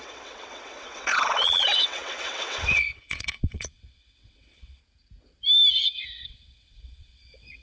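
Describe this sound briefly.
Plover calls: a short whistle.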